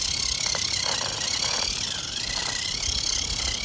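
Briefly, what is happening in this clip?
Small RC crawler's brushless motor and drivetrain whining steadily as it climbs wooden planks.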